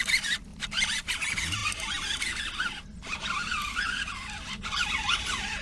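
Fishing reel being cranked steadily, winding in a pike hooked on a buzzbait, with a continuous scratchy, ratcheting whir that drops out briefly twice.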